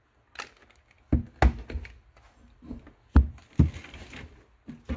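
Irregular knocks and clatter of a wiring harness and tools being handled and set down on a workbench. The loudest thumps come about one and a half seconds in and again around three and a half seconds, with light rustling between them.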